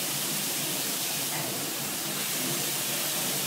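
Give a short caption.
Steady faint hiss of room tone and recording noise.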